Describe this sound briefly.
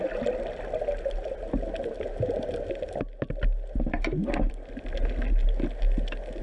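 Underwater water noise heard through a diving camera: a steady muffled rush of moving water with many scattered clicks and knocks.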